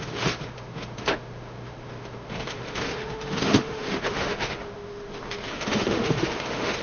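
Plastic wrapping crinkling and rustling as a wrapped computer tower is handled inside a cardboard box, with a few sharp knocks about a half, one and a half and three and a half seconds in.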